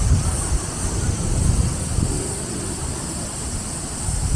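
Steady high-pitched drone of a summer insect chorus, with uneven low wind rumble on the microphone.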